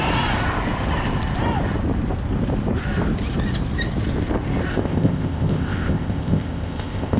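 Wind buffeting the microphone of a moving vehicle, over a steady low rumble.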